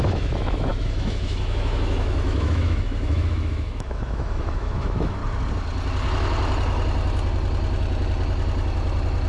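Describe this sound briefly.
Honda NC750XD's 745 cc parallel-twin engine running at low speed, its pitch rising and falling as the bike is ridden slowly.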